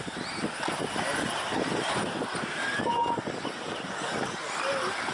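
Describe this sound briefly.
Radio-controlled model race cars running around a carpet track: a continuous mix of small motors whining and tyres on the carpet, with short knocks and a few brief high-pitched whines as the cars race over the jumps.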